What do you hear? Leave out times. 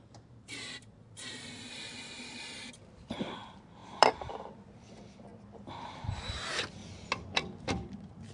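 A cordless drill cranking over an Atco Standard mower's Villiers two-stroke engine by its flywheel nut.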